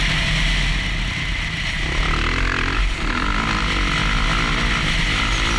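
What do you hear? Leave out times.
Dirt bike engine revving up and falling off again and again as the bike is ridden hard around a motocross track, with wind rushing over the mounted camera's microphone.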